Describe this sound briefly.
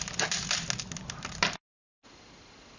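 Wood fire crackling in a cast-iron chiminea, with many quick sharp snaps and pops.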